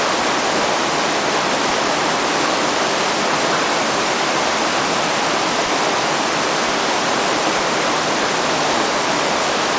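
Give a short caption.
Fast-flowing river water rushing, a steady unbroken hiss with no change in level.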